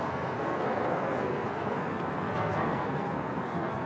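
Steady low rush and rumble of wind on the phone's microphone, wavering a little in strength.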